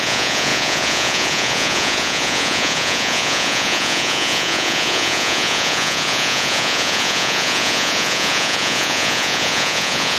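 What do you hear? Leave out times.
Heavy rain mixed with hailstones pelting down, a loud, steady, dense hiss.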